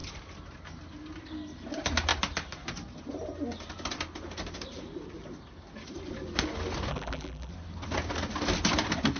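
A tumbler pigeon flapping its wings while held in a hand, in several bursts of rapid wing claps, the longest near the end, with pigeons cooing low in the loft.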